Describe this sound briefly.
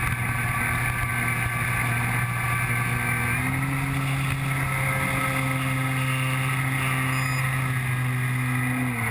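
A model airplane's motor and propeller running steadily, heard close up from a camera on the plane.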